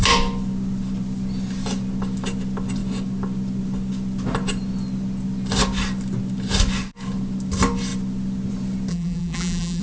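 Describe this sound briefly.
Chef's knife slicing strawberries and knocking against a bamboo cutting board.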